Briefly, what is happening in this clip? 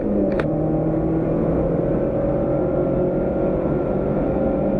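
Volkswagen Golf MkII GTI 16v's four-cylinder engine under hard acceleration, heard from inside the cabin.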